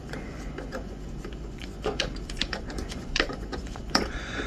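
Small screwdriver turning tiny screws into an aluminium RC wheel rim: faint, scattered metal clicks and ticks, more of them in the second half.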